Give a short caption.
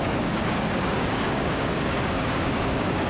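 Cessna T310R's two turbocharged Continental six-cylinder engines and propellers running at climb power just after takeoff: a steady, unchanging drone.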